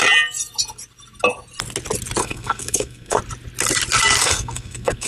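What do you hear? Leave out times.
Kitchen utensils clinking on dishware.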